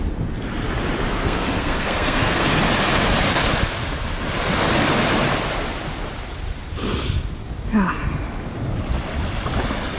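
Small waves washing up and draining back over a flat sandy beach, the rush swelling and easing every few seconds, with wind buffeting the microphone.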